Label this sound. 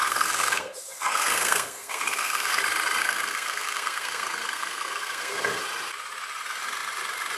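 RC car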